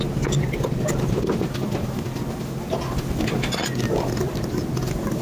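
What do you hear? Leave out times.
Small clicks and taps of metal and rubber parts as a brake master cylinder repair kit (piston, springs, seals) is pushed into the cylinder body and seated.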